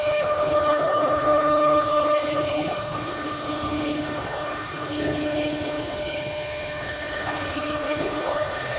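Auto-tool-change CNC router humming steadily with several high electrical whining tones while its spindle lowers a tool onto the tool-length sensor and lifts it again; the lowest tone drops out briefly about halfway through.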